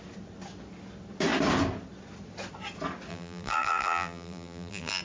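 A spoon and spatula working a thick filling in a stoneware baking dish: a short scrape about one and a half seconds in, then three quick clinks of metal against the dish that ring briefly, and one more clink near the end.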